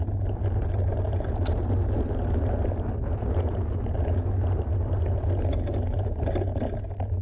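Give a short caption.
Mountain bike ride noise: steady wind rumble on the microphone over tyres rolling on a rocky dirt trail, with scattered clicks and rattles from the bike.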